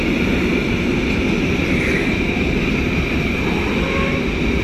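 Intermodal container freight train rolling steadily past, the wagons' wheels giving a continuous rumble with a high whine on top that dips briefly about two seconds in.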